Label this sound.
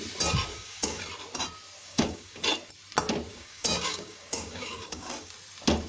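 stirring spatula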